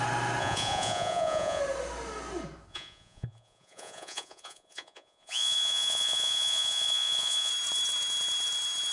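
Milling machine spindle motor switched off with a click and winding down, its whine falling steadily in pitch until it stops. After a short quiet with a few light clicks, a steady high-pitched whistle with hiss starts abruptly and runs for about four seconds.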